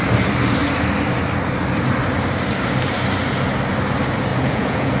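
Steady low engine hum with traffic noise.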